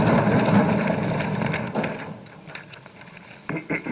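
Applause from a chamber full of seated legislators, a dense patter of many claps and thumps that dies away over about the first two seconds into quiet room noise.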